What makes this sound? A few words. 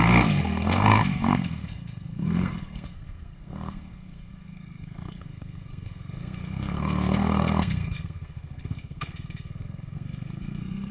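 quad bike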